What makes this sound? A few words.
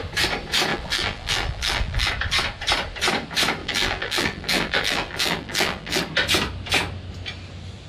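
ratchet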